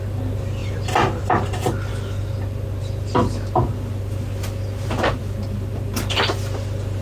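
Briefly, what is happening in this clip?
Scattered sharp knocks and clacks of kitchen utensils and cookware being handled during cooking prep. There are about nine or ten of them at irregular intervals.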